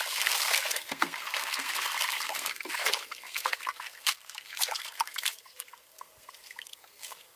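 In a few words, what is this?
pouring water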